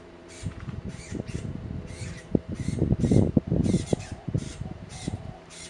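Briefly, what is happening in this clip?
Juvenile red-crested cardinal begging.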